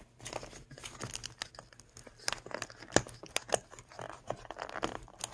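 Thin plastic wrapping crinkling and tearing, with scattered small clicks and taps, as a Mini Brands capsule ball is handled and opened. A couple of sharper taps come about midway.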